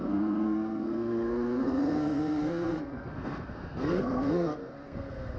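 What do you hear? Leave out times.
Honda CR125 two-stroke motocross engine revving hard in several bursts, its pitch rising with each burst, easing back to a lower, rougher running between them.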